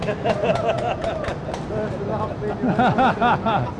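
Men laughing heartily, with a quick run of 'ha-ha' bursts in the last second and a half, after a few sharp hand claps near the start.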